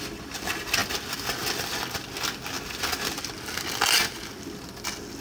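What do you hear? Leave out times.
Clear plastic bag crinkling and rustling as it is handled by a gloved hand.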